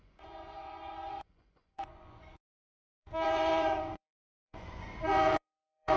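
Freight locomotive's multi-note air horn sounding a series of separate blasts for a grade crossing. The longest and loudest blast comes about three and a half seconds in, and the last blasts are short. Each blast starts and stops abruptly.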